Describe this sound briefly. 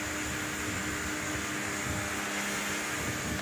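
Takara Europa electric pressure washer running steadily, its motor hum under the hiss of the water jet striking a concrete floor.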